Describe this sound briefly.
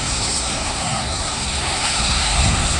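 Business jet's turbofan engines running as it rolls along the runway.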